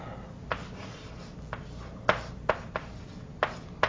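Chalk writing on a blackboard: about six faint, short taps and strokes at irregular intervals as letters are formed.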